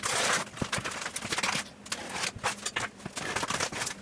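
Cardboard shipping mailer being slit open with a box cutter: an irregular run of scrapes, small taps and cardboard rustling, with a longer rustle in the first second.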